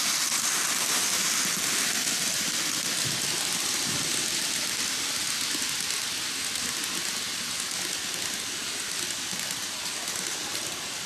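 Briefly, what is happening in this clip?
N-gauge KATO D51 498 steam locomotive model pulling a train of passenger coaches along plastic model track, running with a light rattle of wheels on the rails.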